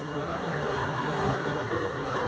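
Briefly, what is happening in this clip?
Steady background hiss with no distinct events, with faint voices in the background.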